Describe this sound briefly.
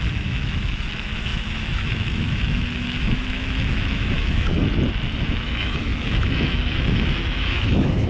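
Wind rushing and buffeting over the microphone of a mountain bike's ride camera during a fast downhill run, mixed with tyre and trail noise and a couple of sharp knocks.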